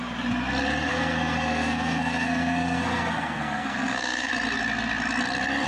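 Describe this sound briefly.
Caterpillar D6R XL bulldozer's diesel engine running hard.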